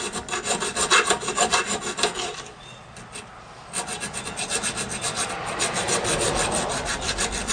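Hand file rasping back and forth across a metal workpiece clamped in a vise, flattening a seat in it. It runs as quick repeated strokes, stops about two seconds in, then starts again about a second later, a little softer.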